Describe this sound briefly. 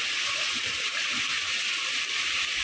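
Chicken, onion and tomato with spices sizzling as they fry in a pan, the hiss slowly dying down.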